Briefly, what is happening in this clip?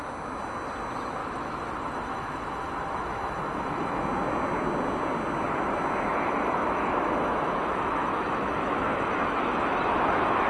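Jet airliner on approach passing by.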